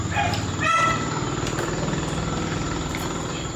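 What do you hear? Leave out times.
A small dog giving a few short, high-pitched yips.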